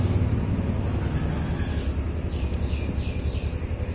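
Outdoor background noise: a steady low rumble, with three faint, short, falling chirps about two-thirds of the way through.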